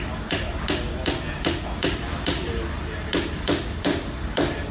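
Small hammer tapping repeatedly on the end of a birch knife handle, about a dozen sharp strikes at two to three a second, with a short pause midway. The strikes are seating a part down onto the handle.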